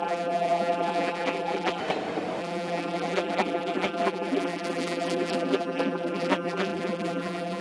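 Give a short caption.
An SBB RABDe 500 ICN tilting electric train pulls into the station. Its wheels click over the rail joints, and a whine slowly falls in pitch as the train slows.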